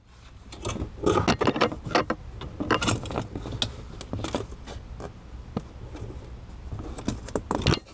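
Irregular metallic clicks, scrapes and rustles of a wire coat hanger and the fog-light wire being pulled through the firewall and across a rubber floor mat, with a sharp knock about eight seconds in.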